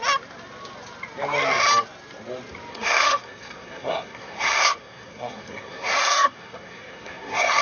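A rooster held in a man's arms calling loudly, five short calls about a second and a half apart.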